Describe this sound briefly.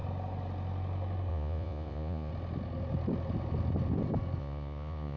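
JCB 3DX backhoe loader's diesel engine running and revving up and down under load as its front loader bucket works a pile of crushed stone.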